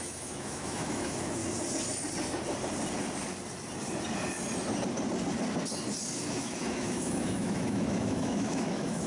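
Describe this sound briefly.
Intermodal freight train's container cars rolling past close by: a steady rumble of steel wheels on rail, with occasional knocks at rail joints and a faint high-pitched squeal that comes and goes.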